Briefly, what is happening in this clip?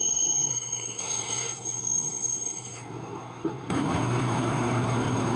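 Shop machine tools working an aluminium part, in edited pieces.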